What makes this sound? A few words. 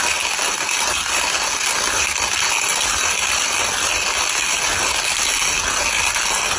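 coffee grinder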